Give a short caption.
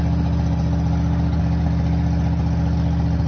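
An engine idling steadily, its low drone holding the same speed throughout.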